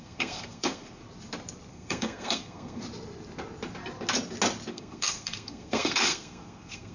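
Handling noise of scattered clicks and knocks as a cordless drill is set down and a DTG printer's sheet-metal side panel is worked loose by hand. The loudest knocks come about four and a half to five and a half seconds in.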